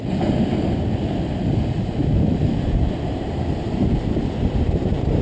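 Wind buffeting the microphone in uneven gusts, over the rumble of big ocean waves breaking and foaming on rocks.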